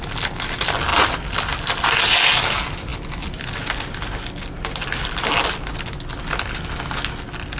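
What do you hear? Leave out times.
Trading-card packs and their wrappers being handled and torn open, with cards being shuffled and sorted.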